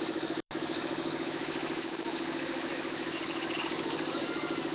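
An engine idling steadily, with a fast even throb. The sound cuts out for a split second about half a second in.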